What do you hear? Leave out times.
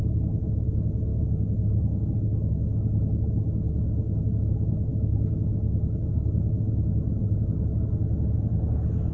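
Steady low rumble of a car heard from inside the cabin, typical of the engine idling.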